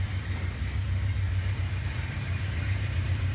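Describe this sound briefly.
Amtrak passenger train rolling past a station platform.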